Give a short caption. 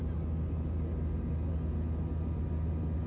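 Jet airliner's engines heard from inside the cabin: a loud, steady drone with a deep hum and a few faint steady tones over it.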